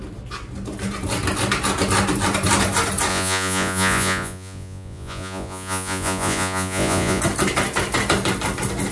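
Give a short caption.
Rapid back-and-forth hand scrubbing on the bathtub's enamel edge and tile grout, scrubbing off mildew.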